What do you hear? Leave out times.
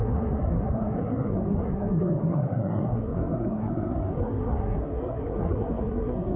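Twin J79 turbojets of an F-4EJ Kai Phantom climbing away after takeoff: a steady, loud jet rumble.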